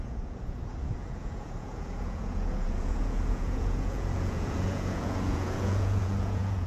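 A motor vehicle's low engine rumble, swelling from about two and a half seconds in and loudest near the end as it passes close.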